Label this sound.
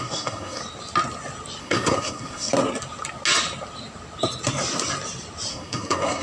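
ladle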